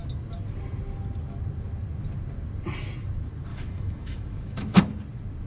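Small clicks and handling noises of a hose and connector being pushed onto an alloy coolant header tank in an engine bay, over a steady low rumble. One sharp knock about four and a half seconds in is the loudest sound.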